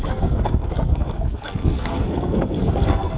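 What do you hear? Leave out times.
Water splashing and lapping against a kayak's hull close to the microphone, with many short splashes.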